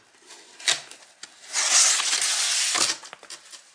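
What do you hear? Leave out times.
Plastic packaging being handled.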